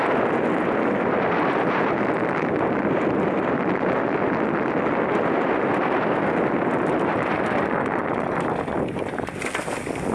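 Wind rushing over the microphone and tyre noise from a mountain bike rolling fast down a dry dirt singletrack, steady and loud, with faint rattling clicks. It dies down near the end as the bike slows to a stop.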